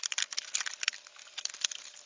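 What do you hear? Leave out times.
Rigid plastic air intake housing being handled and fitted onto the engine: a few faint clicks.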